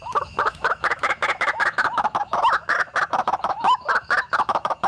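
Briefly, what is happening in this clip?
White-breasted waterhens calling.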